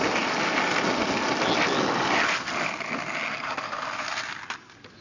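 Skateboard wheels rolling over rough, cracked asphalt, a steady rumbling hiss that weakens about halfway through and dies away near the end, with a couple of short clacks just before it goes quiet.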